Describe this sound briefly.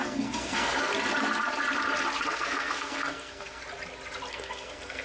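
Toilet flushing.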